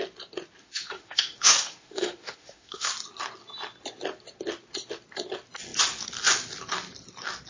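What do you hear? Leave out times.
Close-up eating sounds: crisp fried moong papad crunching between the teeth, mixed with chewing of rice pulao and chickpea curry eaten by hand. The crunching comes in dense crackles.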